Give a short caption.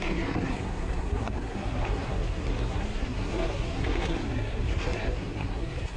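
Wind buffeting the microphone, over the rolling noise of an electric mountain bike's tyres on a dirt and dry-leaf trail, with short rattles and knocks from the bike over bumps.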